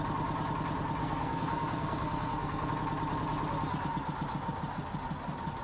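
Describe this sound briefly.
A boat's engine running steadily under way, with a pulsing low drone and a steady whine above it.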